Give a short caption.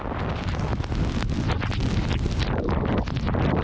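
Wind buffeting the microphone of a camera held out of a moving car's window in heavy rain: a loud, gusty rushing with a deep rumble under it.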